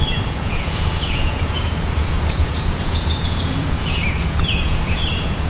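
Woodland birds calling in short, falling chirps several times over a steady low background noise.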